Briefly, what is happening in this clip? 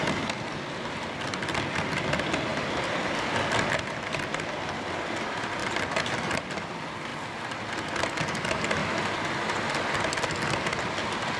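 HO scale model freight train rolling past, its metal wheels clicking over the joints of the plastic-roadbed sectional track with a steady running rattle.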